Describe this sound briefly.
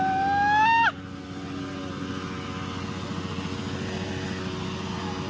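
Motorcycle burnout: an engine running at steady revs while the rear tyre spins on the tarmac.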